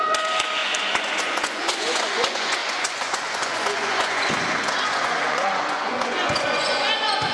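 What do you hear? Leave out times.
Basketball game play in a large sports hall: a basketball bouncing on the hardwood court, with many short knocks and players' voices calling out.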